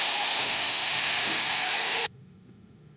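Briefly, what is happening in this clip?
KAMAZ dump truck tipping its bed and unloading gravel: a loud, steady rushing hiss with the truck running underneath.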